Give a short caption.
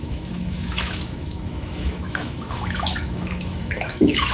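Sudsy water gushing and dribbling out of a large foam sponge as gloved hands squeeze it over a sink holding a pool of soapy water.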